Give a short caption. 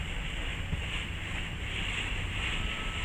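Wind buffeting the microphone over a Hardy Pilot 20SE motor cruiser running past under outboard power, its engine and bow wash.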